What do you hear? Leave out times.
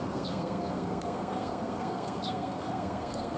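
Small birds chirping: short, quick, falling calls repeated over a steady low outdoor rumble.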